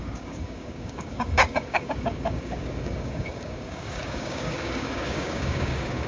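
Domestic hens clucking. The clucks come as a quick run of short, sharp notes about one and a half seconds in.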